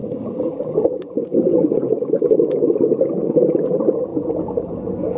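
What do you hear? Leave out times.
Muffled underwater water noise picked up by a submerged phone: a churning, gurgling rush with a few faint sharp clicks.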